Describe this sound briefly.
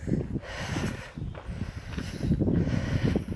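Footsteps on a dry, stony dirt track with the rumble and knocks of a handheld camera being carried and tipped downward, coming irregularly.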